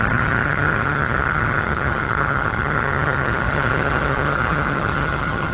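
Steady low rumbling drone with a faint hum above it, unchanging throughout: the installation's dark-room soundscape of muffled city sounds and amplified web vibrations.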